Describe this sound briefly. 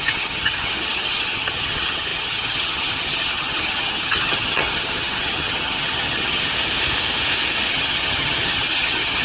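Squid in sauce sizzling in a wok as it is stir-fried, a steady hiss, with a metal spatula clinking against the wok a few times.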